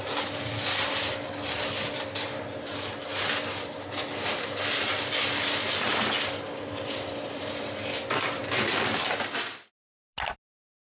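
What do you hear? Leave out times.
Irregular small knocks and clatters of objects being handled, over a steady low hum.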